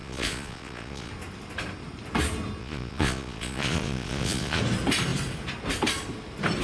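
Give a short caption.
Koki container wagons of a JR Freight train rolling past as it pulls into the station. The wheels click and clank irregularly over rail joints above a low rumble.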